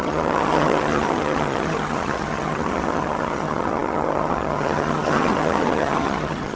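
Small waves washing onto a sandy beach: a steady hiss of surf that swells gently and eases off.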